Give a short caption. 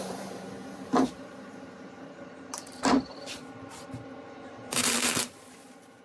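Small electric arc welder tacking steel wire spokes onto a steel wire ring.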